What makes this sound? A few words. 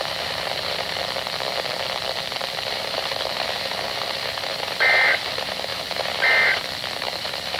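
weather radio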